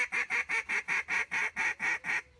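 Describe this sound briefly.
Molt Gear QAX open-water style duck call blown by mouth: strings of loud, rapid quacks broken by short pauses, with a long run of faster, rattling notes in the latter half.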